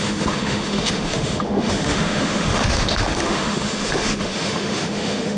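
Water sloshing and dripping around an inflatable float tube as a trout is lifted out of a mesh landing net, with small handling ticks. A louder splash comes about two and a half seconds in.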